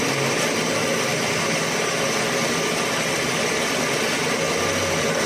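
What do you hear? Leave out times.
A workshop machine running steadily with a mechanical hum.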